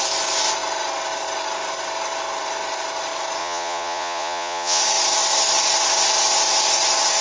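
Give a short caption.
Airbrush spraying paint with a steady hiss that stops and starts as the trigger is pressed and released.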